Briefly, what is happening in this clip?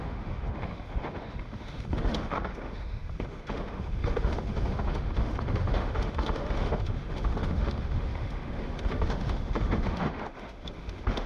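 Downhill mountain bike riding a rough dirt singletrack: knobby tyres rolling over dirt and roots while the bike rattles and knocks over bumps many times, over a constant low rumble.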